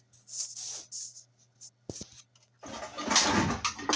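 Handling noise on a phone's microphone: short rustles, a couple of sharp clicks just after two seconds, then a louder rubbing noise from about three seconds in, over a faint steady low hum.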